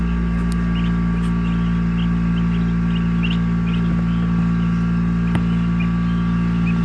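Steady electrical hum of an egg incubator, with short, faint peeps from newly hatched Muscovy ducklings scattered throughout. A couple of sharp clicks near the end as eggs are handled.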